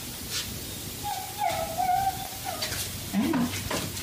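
A faint animal call: one high, fairly steady call lasting about a second and a half, then a short call that bends up and down near the end, with a few soft clicks in between.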